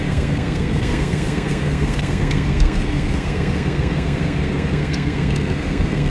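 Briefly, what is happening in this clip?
Boeing 787 cabin noise while taxiing: a steady rumble and low hum of the engines at taxi power and the wheels rolling on the taxiway.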